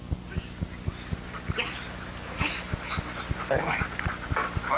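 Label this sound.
dog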